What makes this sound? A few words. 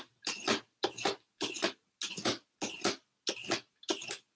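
vegetable peeler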